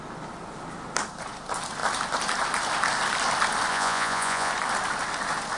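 Audience applauding: the clapping starts about a second in, swells, then begins to taper off near the end.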